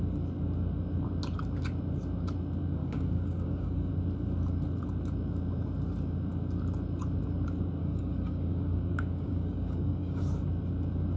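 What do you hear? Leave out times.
A person chewing and biting saucy lamb meat off the bone, with scattered small wet clicks and smacks. A steady low hum runs underneath.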